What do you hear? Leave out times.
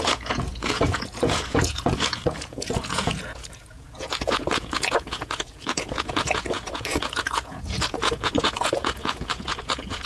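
Close-up chewing and crunching of spicy kimchi and green chilli pieces, with a plastic spoon scraping the plate.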